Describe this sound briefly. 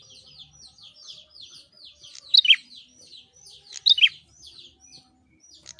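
Prenjak songbird singing.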